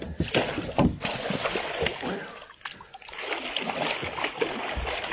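Water splashing and sloshing at the boat's side as a hooked walleye thrashes at the surface and is scooped into a landing net, with a few sharp knocks in the first second.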